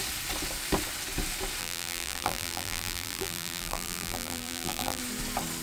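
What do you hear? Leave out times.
Sweet potato chunks sizzling in bubbling sugar syrup in a frying pan as they are stirred with chopsticks, with irregular light taps of the chopsticks against the pan.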